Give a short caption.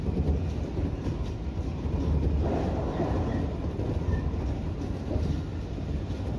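Tobu Urban Park Line local electric train running along the line, heard from inside the front of the car: a steady rumble of steel wheels on the rails with clickety-clack over the track.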